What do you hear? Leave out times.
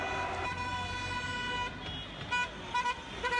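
Car horns honking in street celebration.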